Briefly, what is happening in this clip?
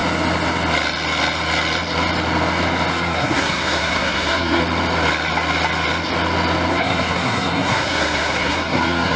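Diesel engine of a Timberjack 1070 wheeled forestry harvester running steadily under load while the machine drives and works its boom.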